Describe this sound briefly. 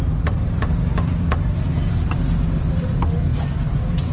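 A steel cleaver chopping meat on a round wooden chopping block.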